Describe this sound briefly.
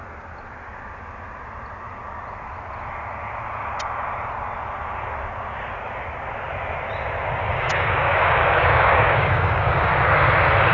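Boeing 737-800 airliner on its landing roll, its jet engines making a steady roar.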